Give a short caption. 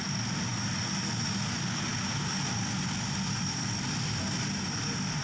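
Four Allison T56 turboprop engines of a Lockheed C-130H Hercules running at taxi power: a steady, loud propeller drone with a constant high turbine whine above it.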